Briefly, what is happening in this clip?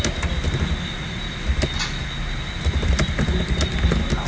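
A few scattered computer-keyboard key clicks as a short command is typed, over a steady low rumble of background noise.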